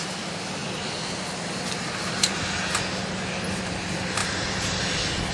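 Steady engine hum with a low drone that strengthens near the end, with a few faint sharp clicks over it.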